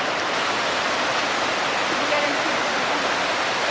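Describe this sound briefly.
Waterfall and the stream below it: a steady, even rush of falling water.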